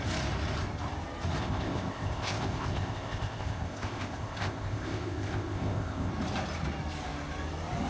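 Side-loading garbage truck (Crane Carrier LET2 with McNeilus ZR body) running its diesel engine with a steady low hum as it creeps toward the curb, with sharp metallic knocks from the truck about one and a half and two and a half seconds in and again near the end.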